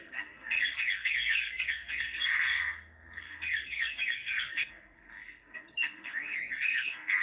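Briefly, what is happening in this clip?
African grey parrots calling: a run of harsh squawks and screeches.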